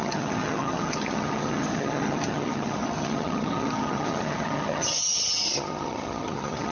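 A whiteboard eraser is rubbed across a whiteboard, with a loud, high-pitched squeak lasting under a second about five seconds in.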